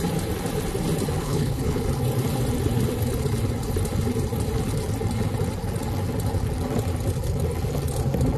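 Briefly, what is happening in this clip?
Custom 52-volt, 1800-watt electric mini scrambler being ridden: its chain-driven drivetrain whines, rising and falling in pitch with speed, over steady chain and tyre noise.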